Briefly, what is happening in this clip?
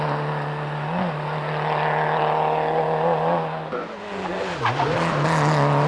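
1300 cc Group N Peugeot 205 rally car's engine running hard at high revs. The pitch holds steady.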